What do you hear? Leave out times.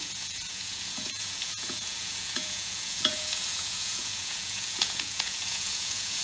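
Pork trotters sizzling as they sear in a Ninja Foodi's inner pot, a steady frying hiss. A wooden spatula and metal tongs knock and click against the pot now and then as the trotters are turned.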